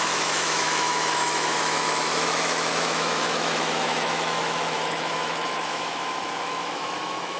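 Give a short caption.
Tractor engine working under load while pulling a reversible mounted plough through the soil, with a whine that climbs slowly in pitch over the first two-thirds.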